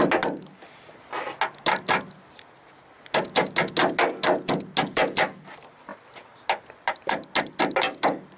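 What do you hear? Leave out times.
A metal ratchet tapped repeatedly against the lower end fitting of a VW Mk4 hood strut, to knock a stubborn retaining clip into place.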